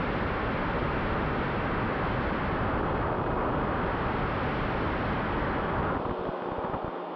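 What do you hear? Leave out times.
Airflow rushing over the onboard camera's microphone on an HD-Wing RC flying wing in flight, with the faint steady whine of its electric motor.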